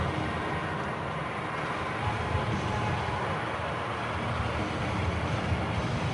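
Steady hubbub of an arena crowd around the fight cage, a dense wash of spectators' voices and movement with no single voice standing out.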